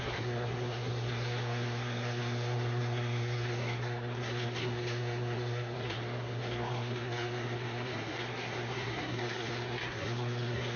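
Electric garage door opener running as the sectional garage door moves, a steady motor hum with a few sharp clicks and rattles from the door and its track.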